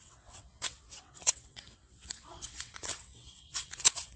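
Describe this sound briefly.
Freshly landed common carp flopping on a dry earthen riverbank.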